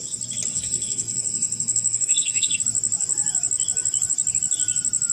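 A steady high-pitched insect trill, rapidly pulsing without a break. A few faint short bird chirps sound over it, clearest about two seconds in.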